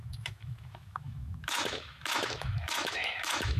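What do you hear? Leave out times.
A suppressed B&T APC9 firing 115-grain 9mm single shots through a short Dead Air Wolf suppressor. Each shot has a loud supersonic crack and echo.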